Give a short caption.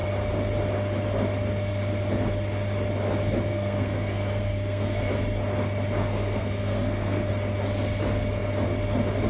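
Primus RS16 front-loading washing machine running with a steady hum.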